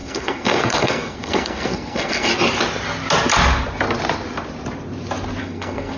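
Brown paper grocery bags rustling and bumping as they are carried at a walk, with scattered knocks and taps. The loudest rustle comes about three and a half seconds in, and the handling grows faint after about four seconds.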